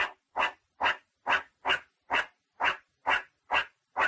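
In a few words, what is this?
meerkat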